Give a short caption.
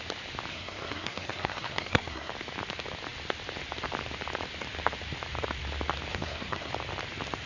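Steady rain falling, with many individual drops ticking close by over an even hiss.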